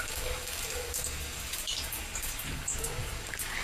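Samosas deep-frying in hot oil in a steel kadhai: a quiet sizzle with scattered small crackles and pops.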